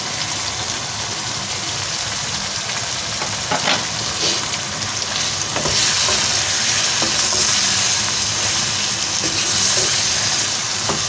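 Chicken and bitter gourd curry sizzling in a non-stick pan as it is stirred with a wooden spoon, with a few light knocks of the spoon against the pan.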